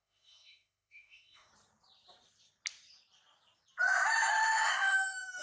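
A rooster crows once, a loud call of about two seconds starting some three and a half seconds in and dipping slightly in pitch as it trails off. Before it there are faint bird chirps and a single sharp click.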